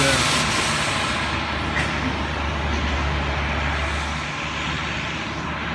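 A steady mechanical drone: a low hum under a broad hiss, the upper part of the hiss thinning out after the first second or two.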